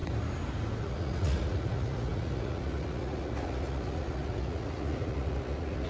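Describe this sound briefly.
Drivetrain of a 2020 Ford Transit AWD running with the van up on a lift: a steady low hum from the turning driveshaft and rear axle.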